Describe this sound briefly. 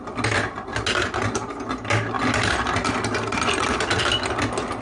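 Plastic balls rolling round plastic funnels and down block-built chutes of a marble run, rattling and clacking against the track and each other as they pile up at the bottom. A dense run of quick clicks with a few brief lulls.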